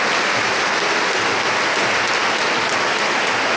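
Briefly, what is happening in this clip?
A large audience clapping steadily in a hall.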